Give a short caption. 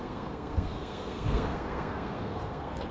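Steady wind rumble buffeting a GoPro microphone high up on a steel tower-crane mast.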